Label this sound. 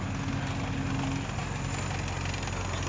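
half-track engine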